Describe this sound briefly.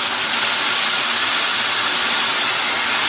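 Breaded chicken gizzards deep-frying in a pot of hot oil, a steady, loud sizzle.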